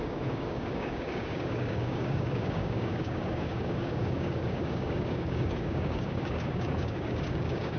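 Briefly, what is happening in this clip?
Ryko SoftGloss XS in-bay car wash working over the car, heard from inside the cabin: water spraying on the glass and cloth brushes slapping and rubbing along the body, over a steady machine hum.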